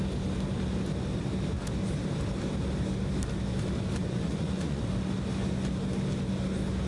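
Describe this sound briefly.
Cabin noise aboard an Embraer E190 taxiing: its General Electric CF34-10E turbofans run at taxi power as a steady low hum with a faint high whine, over a continuous low rumble.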